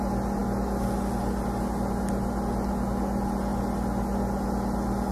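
Steady low background hum with a faint hiss, unchanging throughout.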